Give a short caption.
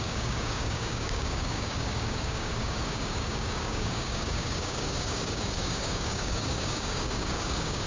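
Wood fire burning in an outdoor fire pit.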